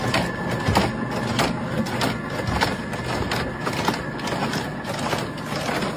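Clay brick extrusion and cutting machinery running, a steady mechanical rattle broken by frequent irregular clacks, with a faint high whine through the first half.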